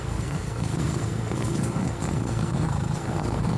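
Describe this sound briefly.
Domestic cat purring steadily while being stroked: a faint, low, pulsing rumble.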